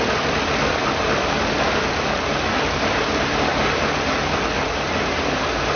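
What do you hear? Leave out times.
Ilyushin Il-14T's left Shvetsov ASh-82T fourteen-cylinder radial engine running steadily, propeller turning, in a ground run after start-up.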